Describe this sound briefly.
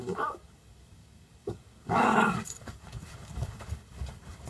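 Morkie puppy vocalizing in its 'talking' way, answering back in complaint.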